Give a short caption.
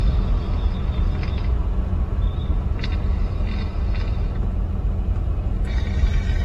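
Steady low hum of a vehicle idling in traffic, heard from inside the cabin, with faint short hissing draws on a tobacco pipe several times.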